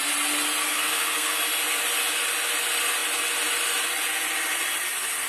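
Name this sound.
angle grinder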